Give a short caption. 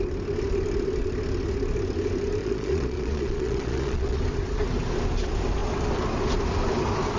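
Bicycle rolling along an asphalt cycle path: steady low rumble of wind on the microphone and tyre noise, with a constant hum.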